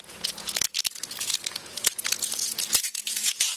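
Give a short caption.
Thin plastic tamper seal being torn and peeled from around the lid of a plastic tub, with irregular crinkling, crackling and sharp clicks of the plastic.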